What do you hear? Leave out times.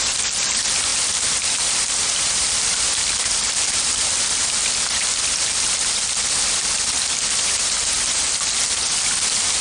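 Steady rain patter, an even hiss flecked with tiny drop ticks.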